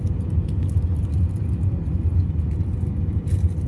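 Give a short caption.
Airbus A319 cabin noise during the landing: a loud, steady low rumble of the engines and rushing air, with a faint steady hum above it.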